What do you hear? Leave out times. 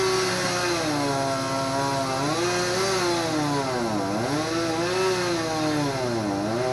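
A small engine running steadily at high speed.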